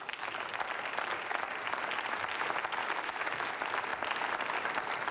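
Applause from many members of parliament: a dense, steady clapping.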